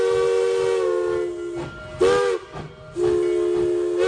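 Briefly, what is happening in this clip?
Steam locomotive whistle blowing a chord of several notes at once over a steady hiss of steam.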